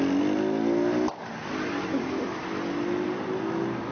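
Small motorcycle engine speeding up as it pulls away, its pitch rising; a sharp click a little over a second in, after which the engine sound goes on fainter.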